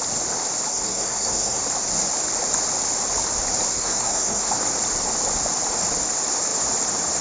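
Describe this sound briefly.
Tall waterfall, about 100 m high, plunging into a rocky pool, with the shallow stream below it running over stones: a steady, hissing rush of falling and flowing water.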